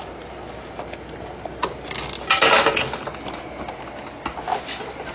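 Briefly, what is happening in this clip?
Metal cooking pot and lid rattling and scraping.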